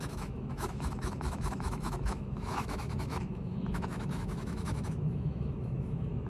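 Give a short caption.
A pen or pencil-like drawing tool scratching across paper in runs of quick strokes with short pauses between them, over a low steady hum.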